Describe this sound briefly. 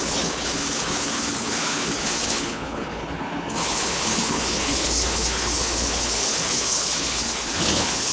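Water spraying in a steady hiss as the area is hosed down.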